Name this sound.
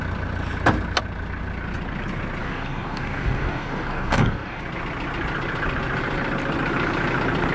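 car engine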